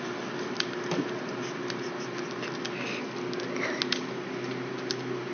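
Cockatiel cracking and husking spray-millet seeds with its beak: faint, irregular little clicks and crackles.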